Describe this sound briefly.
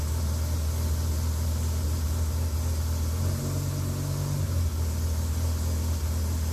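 Freshly rebuilt Dodge Viper V10 engine running at a steady idle on its first start, with no airbox fitted.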